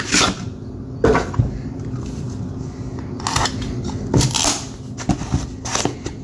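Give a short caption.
Cardboard trading-card packaging being opened by hand.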